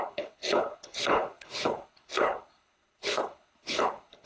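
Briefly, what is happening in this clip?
Chef's knife dicing onions on a wooden cutting board.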